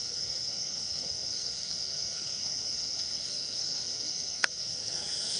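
Steady, high-pitched drone of insects calling without a break, with one short sharp click a little before the end.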